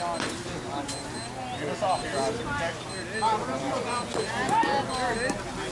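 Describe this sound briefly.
Distant, indistinct voices of softball players talking and calling across the field.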